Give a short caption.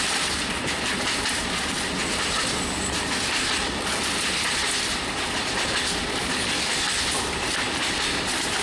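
Regional diesel railcar running at speed, heard from on board: a steady rumble of the moving train with the regular clickety-clack of wheels over rail joints.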